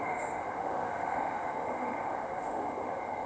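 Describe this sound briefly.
Steady running noise inside an SRT Light Red Line electric commuter train at speed: an even rush and rumble of wheels on rail and air, with a faint steady whine and a couple of brief high ticks.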